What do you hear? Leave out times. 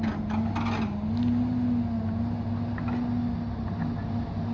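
Heavy-equipment diesel engine running steadily, dipping and rising slightly in pitch under load.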